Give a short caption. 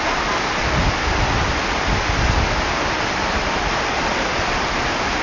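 Heavy rain falling steadily, a dense even hiss, with low rumbles coming and going underneath.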